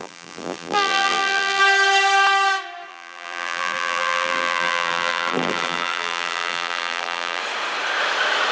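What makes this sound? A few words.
train horn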